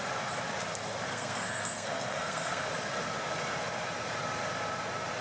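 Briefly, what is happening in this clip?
Heavy forestry machinery running: a large tracked tree harvester's engine and cutting gear run with a strong steady hum and a fast rhythmic beat.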